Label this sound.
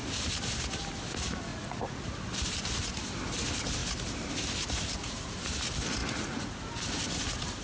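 crochet hook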